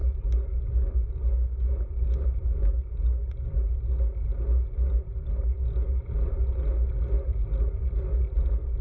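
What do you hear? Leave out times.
Wind buffeting a bike-mounted GoPro Hero 4 microphone while riding a road bike, a loud steady low rumble with road and tyre noise under it. Scattered sharp clicks and rattles come through the whole ride.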